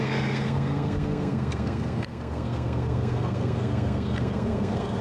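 An engine running at a steady pitch, with its upper tones dropping away about one and a half seconds in.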